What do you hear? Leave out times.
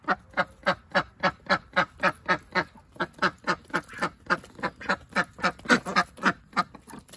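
A flock of Indian Runner ducks quacking.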